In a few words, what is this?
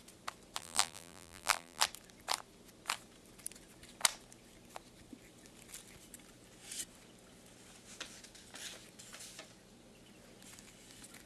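Rubik's Cube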